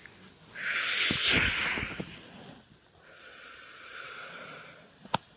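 Breathy hissing made with a person's mouth: a loud, short hiss about a second in, then a quieter, longer one. A single sharp click near the end.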